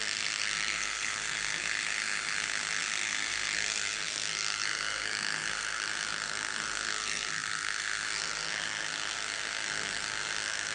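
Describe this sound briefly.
Electric hair clippers buzzing steadily as they clip the fur of a sugar glider to prepare a wound for stitching.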